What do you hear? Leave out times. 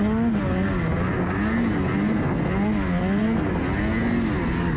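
Snowmobile engine revving up and down over and over as the sled plows through deep powder.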